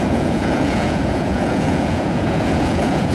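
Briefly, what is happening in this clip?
Double-stack intermodal container cars of a Canadian National freight train rolling past across a railway bridge: a steady rumble of steel wheels on rail with intermittent clicks.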